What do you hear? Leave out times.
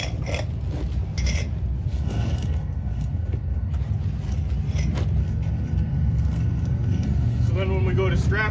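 Fire hose being handled and folded on a concrete floor.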